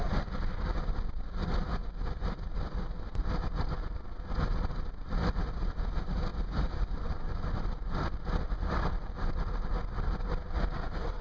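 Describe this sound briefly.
Steady cabin noise of a car driving at highway speed: low engine and road rumble heard from inside the vehicle.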